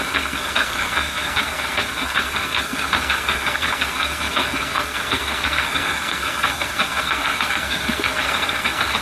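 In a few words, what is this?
water splashing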